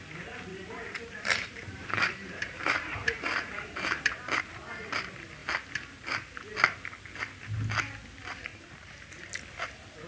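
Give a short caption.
Close-miked chewing of a mouthful of rice and besan curry.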